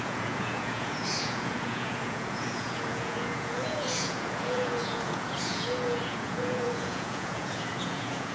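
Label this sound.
bird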